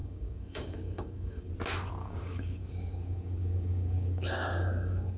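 A man nosing a glass of whiskey: quiet sniffing breath, with two sharp clicks about a half and one and a half seconds in, the second the loudest, and a longer inhale near the end, over a steady low hum.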